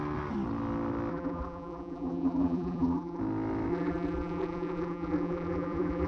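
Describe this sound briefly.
Benelli 752S's 754 cc parallel-twin engine, running with the exhaust silencer removed, heard on board while riding. The engine note climbs and falls with the throttle, with several quick drops in pitch between pulls.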